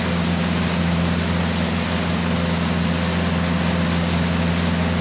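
Tow boat's engine running at a steady cruising speed, a low even drone, with a steady hiss of rushing water and wind over it.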